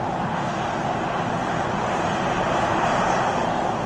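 Steady rushing noise with a faint hum beneath it, swelling slightly near the end: the ambient sound at the launch tower as the caught Super Heavy booster vents vapour.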